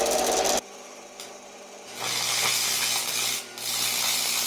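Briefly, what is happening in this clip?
Stick-welding arc crackling and hissing as a brass cast-iron welding rod is run on cast iron, on DC electrode positive at about 85 amps, over a low transformer hum.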